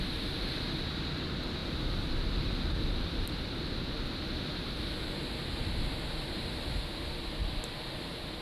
坂里村, Beigan Township - Sound of the waves
In a small temple square, Sound of the waves
福建省 (Fujian), Mainland - Taiwan Border, 13 October 2014, 13:28